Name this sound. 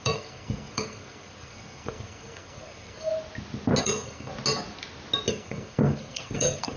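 whisk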